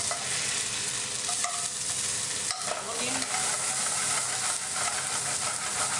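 Garlic sizzling and frying in hot ghee in an aluminium frying pan over a gas flame, with a long-handled spoon stirring it around the pan. A steady, loud hiss.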